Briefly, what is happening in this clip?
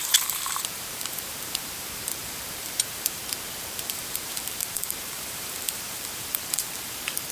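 Eggs cracked on the rim of a cast iron frying pan with a ringing tap, one after another, and dropped into hot fat that sizzles and crackles loudly.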